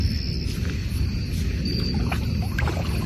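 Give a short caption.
Young white-tailed deer wading in shallow lake water, its legs splashing and sloshing in a few short bursts.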